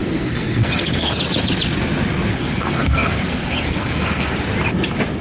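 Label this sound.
outdoor ambience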